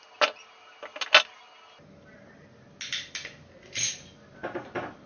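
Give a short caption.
Hand tools working the thin cores of a shielded cable.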